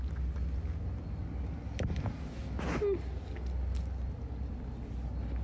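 A person biting into and chewing a fried chicken burger, with mouth and handling noises: a sharp click about one and a half seconds in and a louder noisy burst about a second later, over a steady low rumble.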